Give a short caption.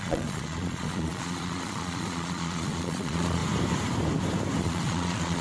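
Maxxi Bimo 102 rice combine harvester's diesel engine and threshing machinery running steadily while it cuts and threshes rice.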